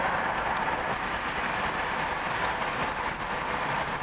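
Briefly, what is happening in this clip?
Steady road and engine noise of a moving car heard from inside the cabin.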